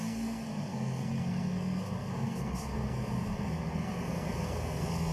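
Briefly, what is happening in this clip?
A motor-vehicle engine running steadily at a low, even pitch.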